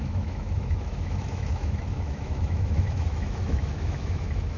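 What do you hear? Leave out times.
Car driving on a wet road in the rain, heard from inside the cabin: a steady low rumble of engine and tyres.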